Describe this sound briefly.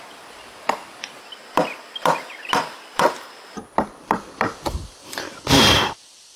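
Hand tools working timber: a run of irregular sharp knocks of hammer and chisel blows on wood.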